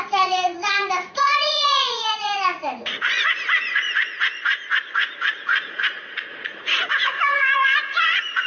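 A young girl's high-pitched voice: a few drawn-out syllables gliding up and down in pitch, then from about three seconds in a rapid string of short repeated vocal sounds, about four a second.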